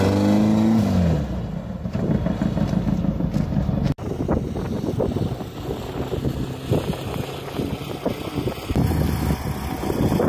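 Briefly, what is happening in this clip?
Air-cooled flat-four engine of a VW Beetle Baja race car revving hard, its pitch rising and falling several times as it accelerates and shifts.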